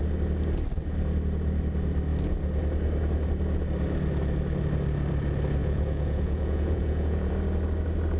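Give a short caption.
A car's engine hum and road rumble while driving, steady and loud.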